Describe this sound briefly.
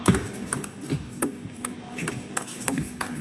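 Table tennis rally.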